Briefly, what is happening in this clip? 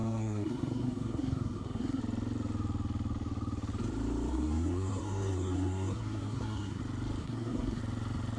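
Kawasaki KLX trail bike's single-cylinder four-stroke engine, on a bike with throttle trouble.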